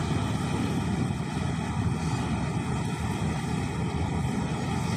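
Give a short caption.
Marksan combine harvester running steadily as it harvests rice, a continuous engine and machinery drone with no change in pace.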